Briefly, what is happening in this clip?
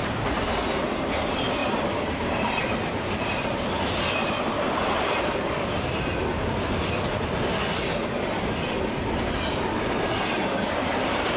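Norfolk Southern intermodal freight train's cars, double-stack containers and trailers on flatcars, rolling steadily past at close range, loud and continuous. The wheels click over the rail joints, with short high wheel squeals now and then.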